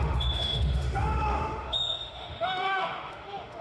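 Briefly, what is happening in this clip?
A basketball being dribbled on a hardwood arena court, with voices over it.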